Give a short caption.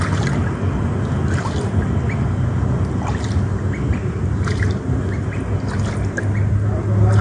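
White domestic duckling bathing in a shallow muddy puddle.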